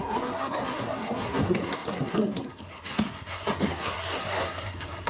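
Gloved hands scrubbing and handling a clear plastic refrigerator storage container and its strainer basket in a sink: irregular plastic knocks, clatter and rubbing.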